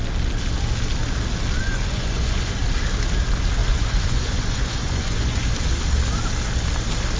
Malbork, Poland, at the fountain
13 August 2014